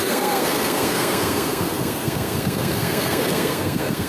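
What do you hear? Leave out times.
Small Black Sea waves breaking and washing over a shallow sandy shore.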